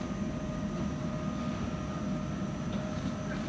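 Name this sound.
machinery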